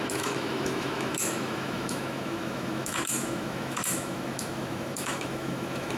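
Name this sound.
computer keyboard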